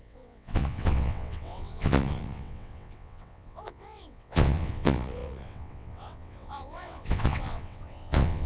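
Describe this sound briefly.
Aerial fireworks shells bursting overhead.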